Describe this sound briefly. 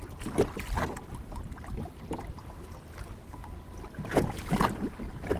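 Choppy lake water slapping and lapping against a plastic fishing kayak's hull in irregular splashes over a low steady rumble.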